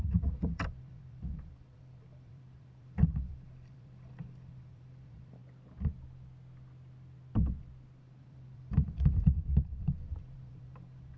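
Irregular knocks and thumps against a plastic fishing kayak, some single and some in quick clusters, coming every few seconds over a steady low hum.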